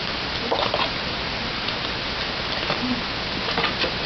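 A few light clicks and taps of a thin card being handled and turned over, one cluster about a second in and another near the end, over faint room hiss.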